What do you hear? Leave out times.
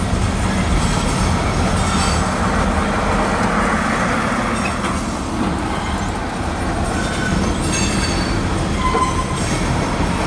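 Freight train tank cars rolling past close by, a steady heavy rumble with the wheels clicking over rail joints.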